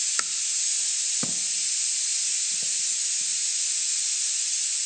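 Sharp metal clicks and knocks of pliers working a stuck, fluid-slick piston in a motorcycle brake caliper, the loudest about one and a half seconds in, then a few fainter knocks. A steady hiss lies under them.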